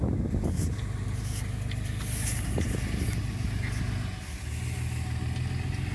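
Engine of a 3/4-ton pickup truck running steadily as it tows a loaded boat trailer forward through loose sand, with a brief drop in engine sound about two-thirds of the way through.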